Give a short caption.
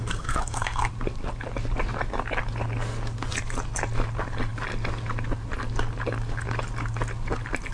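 Close-up biting and chewing of cooked snail meat in chilli sauce, with many small sharp mouth clicks and smacks throughout, over a steady low hum.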